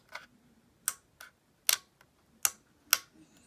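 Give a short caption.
Small plastic switch on the rework station's case being flipped back and forth by hand.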